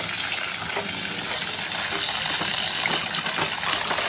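Cold tap water pouring in a steady stream onto freshly boiled noodles in a stainless steel mesh strainer over a steel sink, rinsing the hot noodles.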